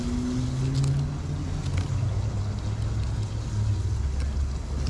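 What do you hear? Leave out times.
A boat engine running at low revs, a steady low rumble whose pitch drifts slightly up and down, with a few light clicks scattered through it.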